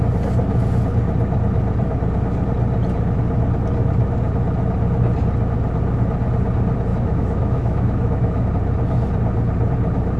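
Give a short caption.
Isuzu Erga city bus (PKG-LV234L2) straight-six diesel engine idling steadily, heard from inside the passenger cabin.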